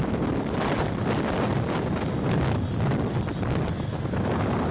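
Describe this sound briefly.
Heavy wind buffeting the microphone of a moving motorcycle, with the motorcycle's engine running steadily underneath.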